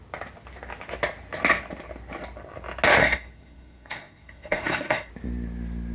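Stiff plastic blister packaging of an action figure being handled and pulled open: a series of separate crackles and snaps, the loudest a sharp snap about two and a half seconds in.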